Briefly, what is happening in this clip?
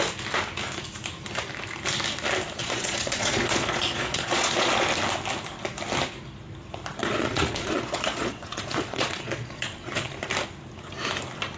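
Plastic snack packet crinkling in irregular bursts, with crunchy biting and chewing.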